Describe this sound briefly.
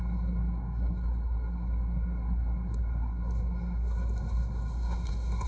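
A steady low hum.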